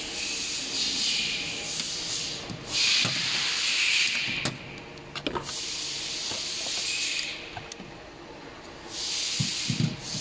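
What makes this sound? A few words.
hiss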